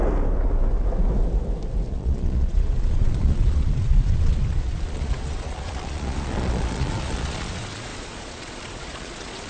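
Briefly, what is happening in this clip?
Long rolling thunder rumble over steady rain.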